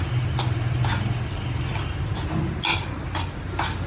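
A spoon clicking and scraping against a bowl while stirring mustard oil into dry ground spice powder: light taps every half second or so, with one sharper click a little past two and a half seconds in.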